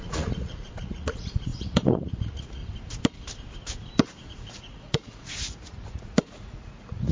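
A basketball bouncing on an outdoor hard court: sharp single bounces, roughly one a second, as it is shot and dribbled. A rushing noise rises about six and a half seconds in.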